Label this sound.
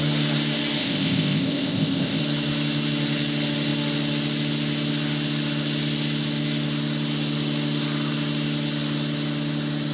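model helicopter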